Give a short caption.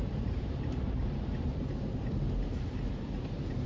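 Car driving on a wet highway, heard from inside the cabin.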